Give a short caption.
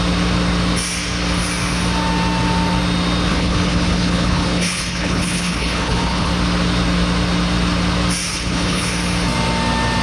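5-axis CNC router milling a block of stacked wooden boards.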